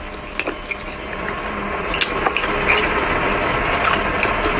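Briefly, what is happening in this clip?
Close-up chewing of a soft, cream-filled snow-skin mochi (xuemeiniang), with scattered wet mouth clicks and smacks over a steady background hiss and hum.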